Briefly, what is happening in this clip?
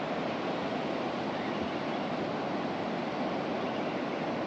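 Loud, steady rushing of wind and breaking surf on a beach, heard through a chest-mounted action camera's microphone.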